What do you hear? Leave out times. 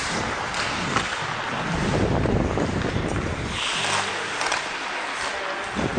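Hockey skates scraping and carving on ice during play, with a few sharp clacks of sticks and puck.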